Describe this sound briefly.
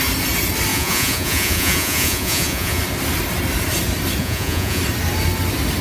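Freight train of tank cars and boxcars rolling past: a steady rumble of steel wheels on the rails.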